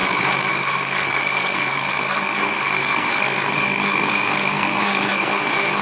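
Electric countertop blender with a plastic jar running steadily at speed, its motor giving an even whine as it purées boiled dried red chillies in water.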